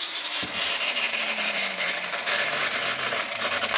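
Angle grinder switched off and coasting to a stop, its whine falling steadily in pitch over about three seconds under a faint hiss. A light click sounds about half a second in and another near the end.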